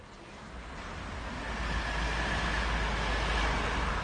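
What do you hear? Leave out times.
Street traffic: a car passes close by.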